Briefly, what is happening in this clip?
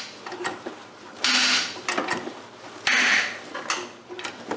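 Hammer blows on a wrench fitted to the harmonic balancer bolt, striking to shock the stuck bolt loose.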